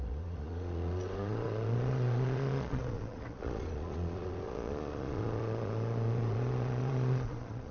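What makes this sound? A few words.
car engine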